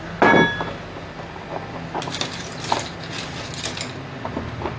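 A sharp metallic clink that rings briefly about half a second in, followed by lighter clicks and rattles of small metal parts being handled as an electric dough mixer's base assembly is fitted back together.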